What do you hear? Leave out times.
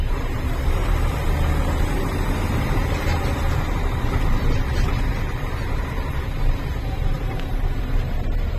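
Saurer 10DM 6x6 army truck's diesel engine running steadily under way, heard from inside the cab.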